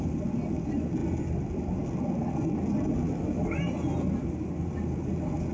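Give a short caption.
Steady low rumble of jet engines and rushing air heard inside the cabin of a Boeing 737 airliner in flight.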